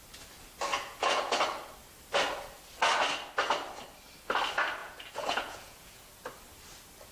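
Metal parts of an aluminium-extrusion frame clanking as they are handled and knocked together. There are about ten sharp knocks with a short ringing after each, some in quick pairs, over about six seconds.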